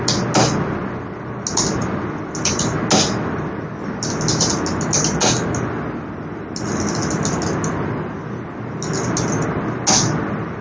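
Typing on a computer keyboard: short runs of keystrokes separated by pauses, with four louder single key strokes spread through.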